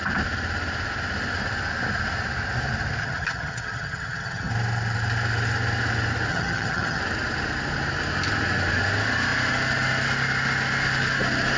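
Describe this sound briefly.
Side-by-side UTV engine running as the machine pulls away and drives along a snowy trail, growing steadily louder as it picks up speed, with a rising hiss over the engine note.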